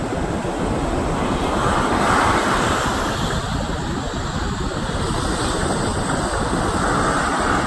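Sea surf breaking and washing up a sandy beach, swelling louder about two seconds in and again near the end, with wind buffeting the microphone.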